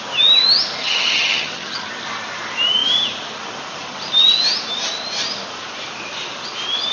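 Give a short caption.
Small birds chirping.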